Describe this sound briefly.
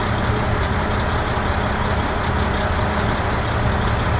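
KiHa 40 diesel railcar under way, heard from inside the car: the diesel engine running under the steady rumble of wheels on rail.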